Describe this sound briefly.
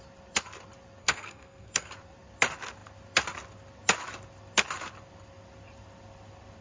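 A plastic stand fan being smashed apart.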